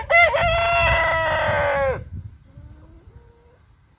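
Buff Orpington rooster crowing once, loud: two short opening notes, then a long held note of about two seconds that drops away at the end.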